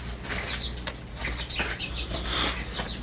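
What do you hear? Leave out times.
Serama bantam chickens moving about in wood-shaving litter.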